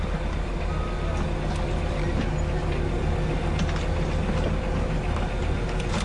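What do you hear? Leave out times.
Heavy truck engine rumbling steadily.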